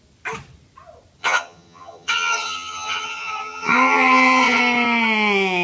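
A toddler crying: two short sobbing breaths, then from about two seconds in long, loud wails, the last one sliding down in pitch.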